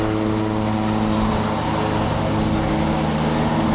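John Deere 1500 TerrainCut front mower's engine running steadily as the mower drives and turns with its deck lowered.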